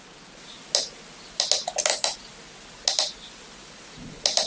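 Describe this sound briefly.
Typing on a computer keyboard.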